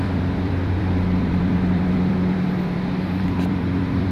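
A steady low hum, unchanging in pitch and level, as from a motor or electrical equipment running.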